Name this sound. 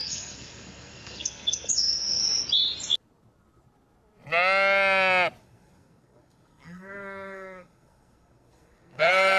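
sheep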